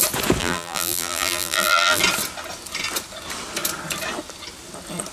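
Tarzan rope's trolley and hanging seat clanking and rattling at the end of the cable after the rider lets go. It is a run of metallic knocks and clinks, loudest about one and two seconds in, dying away over the next couple of seconds.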